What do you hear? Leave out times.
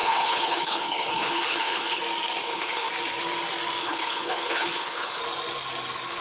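Toilet cistern refilling through its fill valve.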